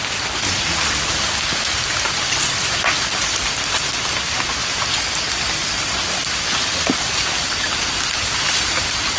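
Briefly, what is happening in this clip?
Light rain falling steadily, a soft even patter.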